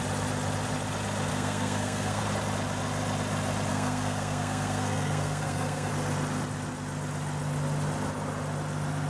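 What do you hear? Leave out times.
2008 Nissan Maxima's 3.5-litre V6 engine idling steadily, heard up close with the hood open.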